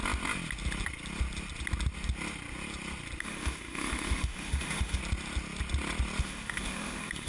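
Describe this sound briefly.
Off-road dirt bike engine running under load while riding, heard from a helmet-mounted camera, with heavy wind buffeting on the microphone and frequent clattering knocks from the bike going over rough, rocky ground.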